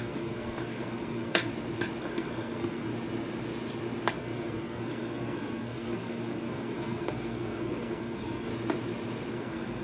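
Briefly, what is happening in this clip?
Hands working at a tight-fitting cardboard smartphone box that is hard to open, with a few scattered sharp clicks and taps of fingers and nails on the box. A steady low hum runs underneath.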